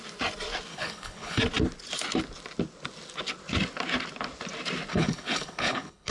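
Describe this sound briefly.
Hand tools working wood: irregular sharp knocks and scraping.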